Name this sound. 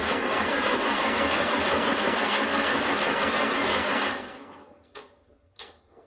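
tractor starter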